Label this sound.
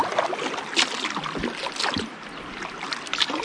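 kayak paddling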